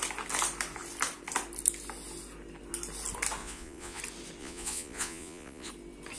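Plastic popcorn bag crinkling in short sharp crackles as a hand rummages in it, busiest in the first two seconds and sparser after, with faint crunching of popcorn being eaten.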